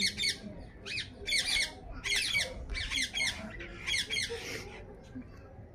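Ringneck parakeets giving a harsh, rapid chatter of calls in about six bursts that stop about five seconds in, during beak-to-beak courtship feeding between a male Alexandrine parakeet and a female yellow Indian ringneck.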